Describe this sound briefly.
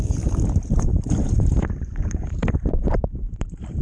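Wind buffeting the camera microphone over waves slapping and splashing on a kayak hull in rough sea, with scattered sharp knocks and rubbing from a hand at the wet camera.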